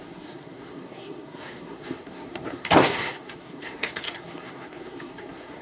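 Small dogs scampering during fetch play, with light claw clicks and patters on tatami and rug. About two and a half seconds in there is one loud, short rustling thump. A steady low hum runs underneath.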